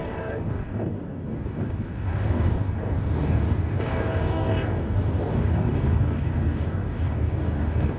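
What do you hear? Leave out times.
Freight train of steel-coil flatcars rolling past, its wheels rumbling on the rails. Over it, the diesel locomotive's multi-note air horn sounds four blasts in a long, long, short, long pattern, the grade-crossing signal.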